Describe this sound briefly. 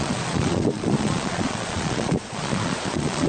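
Paintball markers firing during a game.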